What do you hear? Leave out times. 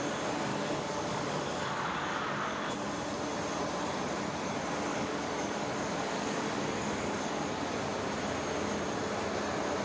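Steady, loud rush and whine of jet aircraft machinery on the apron. Several steady high tones sit over a broad, even noise that does not let up.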